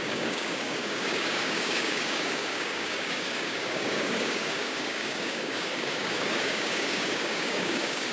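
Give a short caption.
Ocean surf washing onto a beach.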